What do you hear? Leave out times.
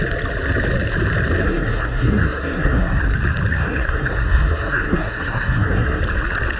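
Underwater ambient noise picked up by a camera held below the surface: a steady rushing and low rumbling of moving water.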